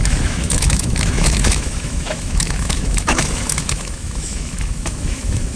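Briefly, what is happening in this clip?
Mountain bike riding down a dry, gravelly dirt trail: tyres rolling over loose stones, with frequent clicks and rattles from the bike over bumps. A constant low rumble of wind and vibration sits on the handlebar-mounted camera's microphone.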